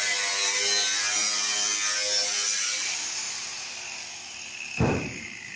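Electric angle grinder running on sheet-metal ductwork, its whine fading away over the last three seconds. A single heavy thump about five seconds in.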